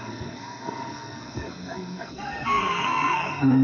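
A rooster crows once, about a second long, in the second half, under the steady hiss of an old tape recording.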